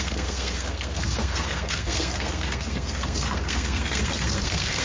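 Water trickling and splashing continuously over a steady low hum.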